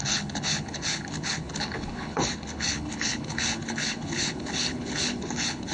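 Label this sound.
spray bottle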